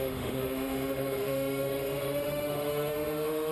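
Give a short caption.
Formula Vee racing car's air-cooled Volkswagen flat-four engine running hard under the onboard camera, its pitch climbing slowly as it pulls.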